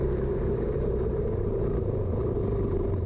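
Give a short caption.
Enduro motorcycle engine running hard under way, its pitch rising and falling with the throttle.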